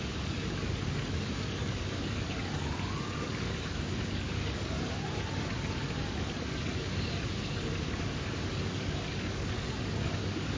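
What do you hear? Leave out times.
Japanese macaques giving coo calls: short tonal calls that rise and fall in pitch.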